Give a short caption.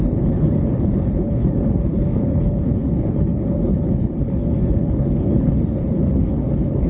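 Cabin noise inside a Lufthansa Airbus A320neo climbing after takeoff: the steady low rumble of its Pratt & Whitney geared turbofan engines and the airflow over the fuselage, with a steady drone tone over it.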